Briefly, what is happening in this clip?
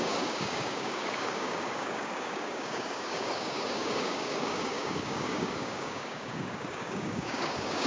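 Sea waves washing on a beach, mixed with wind buffeting the microphone.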